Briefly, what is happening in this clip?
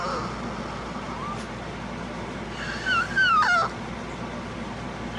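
French bulldog whining to wake its sleeping owner: two drawn-out whining calls, the first falling in pitch.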